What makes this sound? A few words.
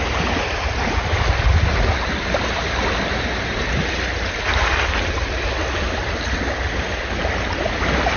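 water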